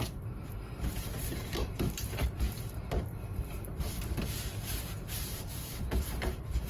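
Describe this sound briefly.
Hands rubbing and pressing seasoning into a raw block of beef on a small metal tray, with scattered light clicks and taps as the meat and tray shift.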